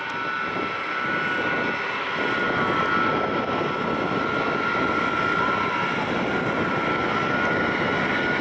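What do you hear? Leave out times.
Boeing B-52H Stratofortress's eight TF33 turbofan engines on a flyby: steady jet engine noise with a high whine, growing louder.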